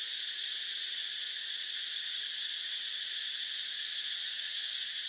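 Cicadas buzzing: a loud, steady, high-pitched drone that never breaks or changes.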